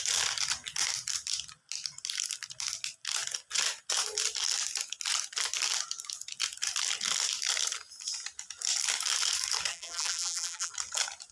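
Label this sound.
candy wrapper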